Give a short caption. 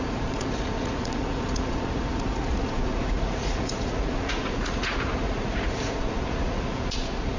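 Steady low room hum.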